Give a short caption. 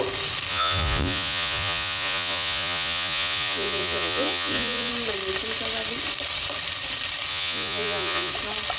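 Garlic and ginger sizzling in hot oil in a stainless steel pot, stirred with a wooden spatula that scrapes and knocks against the metal.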